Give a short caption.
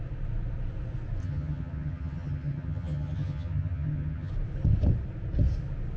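Steady low rumble.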